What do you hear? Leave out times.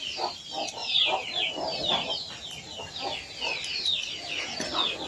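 Free-range village chickens (ayam kampung) calling in a coop: a dense, continuous run of short, high peeps that each fall in pitch, with lower clucks now and then.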